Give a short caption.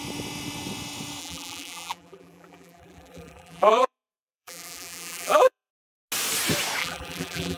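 Cordless drill running as the bit bores into a lithium-ion pouch cell.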